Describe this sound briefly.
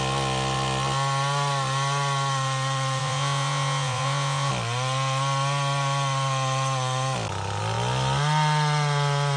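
A chainsaw runs steadily at high revs, cutting through a durian log.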